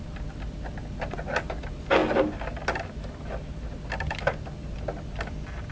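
Small scattered clicks and rustles of fingers handling wire ends and the plastic screw-terminal block of an irrigation controller as the wires are pushed into the terminals, with a couple of sharper clicks near the middle.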